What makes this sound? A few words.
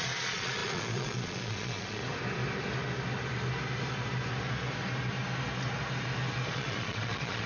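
welding torch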